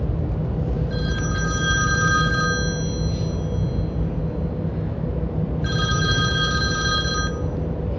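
Smartphone ringtone for an incoming call, ringing twice, each ring about two seconds long, over a steady low hum.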